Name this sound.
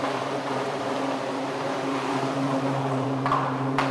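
box fan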